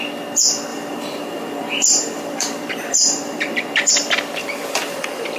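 Pet rail-like birds giving short, high chirps, four of them about a second apart, with a few light clicks mixed in around the middle.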